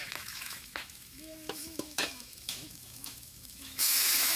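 A metal ladle stirs whole spices and dried red chillies frying in a little oil in a large iron kadai, with a few sharp clicks. About four seconds in, sliced onions hit the hot oil and a loud sizzle bursts up and carries on.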